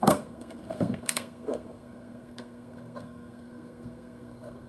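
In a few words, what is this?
hand tools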